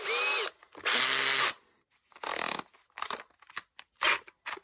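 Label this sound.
drill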